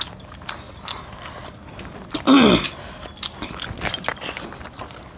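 A person eating a large chicken by hand: small wet clicks and smacks of chewing and pulling meat off the bone. About two and a half seconds in, a short loud vocal sound whose pitch falls.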